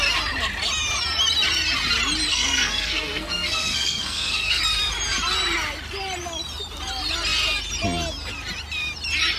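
A crowd of gulls squealing and calling over one another as bread is thrown to them, the calls short, high and overlapping.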